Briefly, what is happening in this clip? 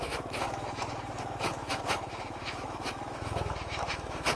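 Motorcycle engine running low and steady with an even pulse, under many scattered small clicks and rattles, as on a rough, rocky track.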